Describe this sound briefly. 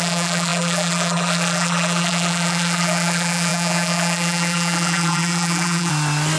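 Gas-powered ice auger drilling through lake ice.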